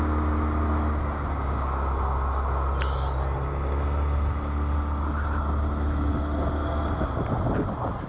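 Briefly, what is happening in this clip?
Dinghy outboard motor running steadily, a loud low hum.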